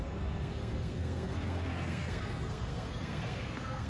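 Busy street traffic: cars and motor scooters running past, with a low engine rumble that swells about a second in and fades toward the end.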